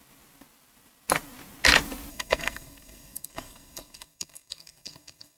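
Computer keyboard being typed on: a few louder key strikes about one and a half seconds in, then a run of light, quick key taps that fade toward the end.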